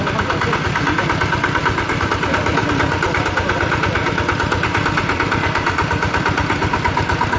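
Single-cylinder diesel engine of a walking tractor idling steadily, with an even, rapid beat.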